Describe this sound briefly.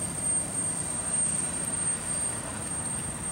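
Frontier Airlines Airbus A321 jet airliner passing close on landing, its engines giving a steady roar.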